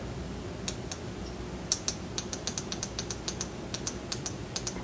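A string of small, sharp clicks, irregular and a few a second, starting about a second in: a light's dimmer control being clicked repeatedly to turn the lighting down.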